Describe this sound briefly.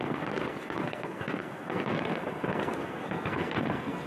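Fireworks bursting in a rapid, unbroken barrage, many bangs in quick succession overlapping one another.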